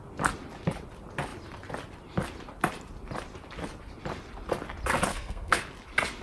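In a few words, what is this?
footsteps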